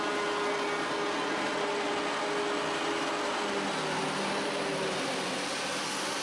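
Claas Jaguar 850 self-propelled forage harvester running at work as it drives past close by: a loud, steady machine drone with a dense whooshing hiss over it. A lower hum joins about three and a half seconds in.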